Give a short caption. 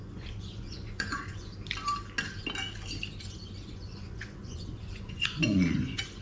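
Fork and knife tapping and scraping on a plate while eating, in scattered light clinks.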